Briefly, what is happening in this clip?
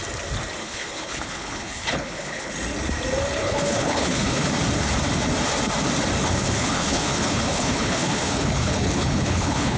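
Twin Mercury outboard engines running at low speed under joystick control, churning the water with their propellers as the boat is walked sideways.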